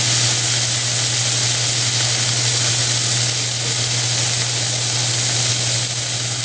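Diced green bell pepper sautéing in a hot pan: a steady sizzle, with a steady low hum underneath.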